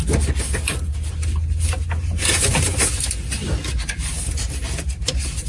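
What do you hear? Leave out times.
Light rubbing, rustling and small clicks of a ribbed rubber A/C belt being worked by hand onto the A/C compressor pulley and the crankshaft pulley grooves.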